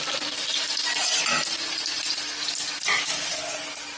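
Golgappa puris deep-frying in hot oil in a steel kadai: a steady sizzle that slowly dies down as they are lifted out, with a couple of sharp metallic clinks of the slotted spoon against the pan.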